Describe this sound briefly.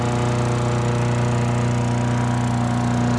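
Briggs & Stratton 550e single-cylinder engine on a walk-behind rotary lawn mower, running at a steady speed with the blade spinning.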